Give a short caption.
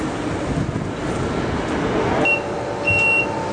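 ICE high-speed train's door-closing warning.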